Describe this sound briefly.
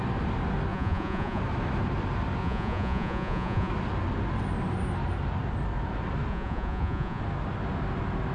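Inside the cabin of a BMW 328i F30, its 2.0-litre turbocharged four-cylinder engine is running hard at track speed under steady road and tyre noise. The engine note rises and falls slowly in pitch.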